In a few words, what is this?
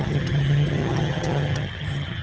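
engine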